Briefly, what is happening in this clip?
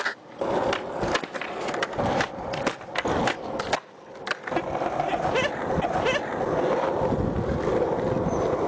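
Skateboard on concrete: a run of sharp clacks as the board is popped, flipped and lands.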